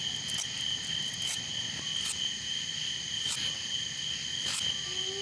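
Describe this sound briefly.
Crickets chirring in a steady, high trill.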